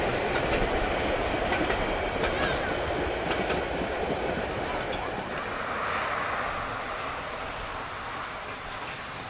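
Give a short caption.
Steam tram train passing.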